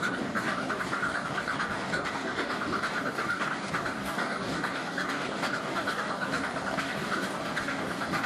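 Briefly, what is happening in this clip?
Case steam traction engine running under load as it pulls a plow through soil, a steady rhythmic clatter mixed with the rattle of the plow frame.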